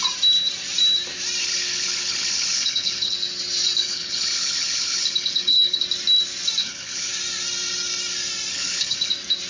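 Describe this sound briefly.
Small LEGO Mindstorms robot's electric servo motors and plastic gears whirring as it follows the line, their whine wavering up and down in pitch as the wheels keep correcting course. Runs of short, high, same-pitched beeps sound over it many times.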